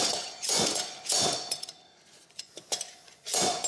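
Slide hammer on a blind bearing puller clanking as its weight is driven against the stop: three blows in quick succession, a pause with small ticks, then another blow near the end, each with a short metallic ring. The bearing is being drawn slowly out of the wheel hub and is almost out.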